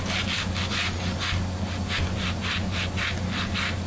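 Kitchen knife sawing back and forth through a whole onion in a horizontal cut: quick rasping strokes, about four a second, with a pause of about a second after the first second.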